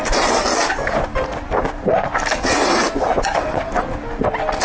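Spicy noodles in chili sauce being slurped up from a bowl: two long, noisy slurps, one about half a second in and one near three seconds in, with short wet clicks and smacks of eating between them.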